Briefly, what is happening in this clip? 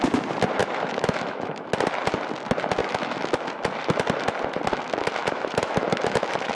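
Aerial fireworks bursting in a dense, unbroken barrage of bangs and crackles.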